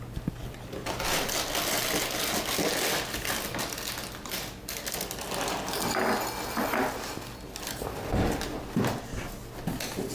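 Crinkling and tearing of a cereal box's plastic liner bag, then Cheerios poured into a bowl, followed by two loud thumps about half a second apart.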